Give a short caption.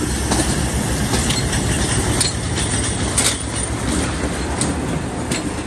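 Awam Express passenger train running along the track: a steady low rumble with irregular clicks and knocks from the wheels and carriages.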